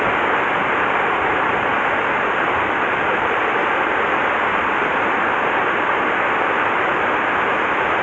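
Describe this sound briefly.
Steady rush of a mountain stream's flowing water.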